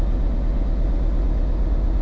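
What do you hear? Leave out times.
Rollback tow truck's engine idling steadily, a low even rumble, while its oil pressure has not yet come up off zero.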